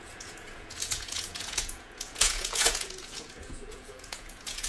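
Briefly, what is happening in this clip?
Trading-card pack wrappers and box wrap crinkling and tearing as packs are opened by hand, in short irregular spells.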